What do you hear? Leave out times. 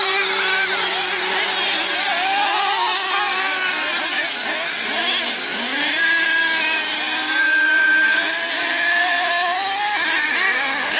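Radio-controlled off-road monster trucks racing: several small motors buzzing at high revs, their pitch rising and falling as the trucks speed up and slow down.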